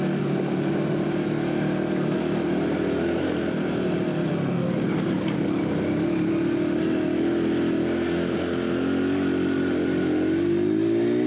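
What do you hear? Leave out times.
Aveta Ranger Cub Cross 115's 115cc single-cylinder engine running under steady throttle while riding, its pitch drifting a little up and down.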